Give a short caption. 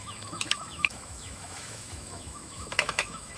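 Eating sounds: scattered sharp clicks of chopsticks against a plastic bowl and chewing, over a steady high-pitched chorus of insects.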